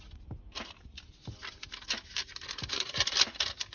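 Paper rustling and crackling as a folded sheet is handled, with many small crisp clicks.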